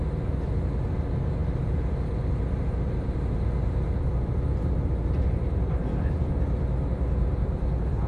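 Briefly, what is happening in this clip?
KiHa 40 diesel railcar's engine idling with a steady low rumble while the car stands at a station, heard from inside the car.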